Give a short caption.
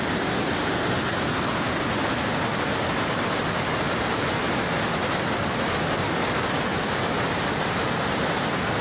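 Muddy flash-flood water rushing over a rocky waterfall in a steady, loud whitewater rush; the river is in spate, running fast and hard.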